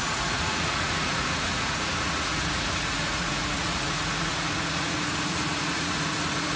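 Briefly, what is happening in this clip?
Large industrial band sawmill running steadily while its carriage carries a monkeypod (rain tree) log through the blade.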